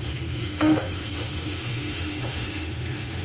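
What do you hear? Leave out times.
Minced pork sizzling in a nonstick frying pan, with a steady hiss over a low hum.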